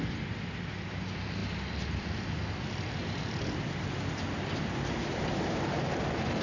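A John Deere self-propelled forage harvester chopping corn for silage: its diesel engine and cutterhead run steadily while it blows the chopped corn into a truck alongside. The noise grows louder about five seconds in.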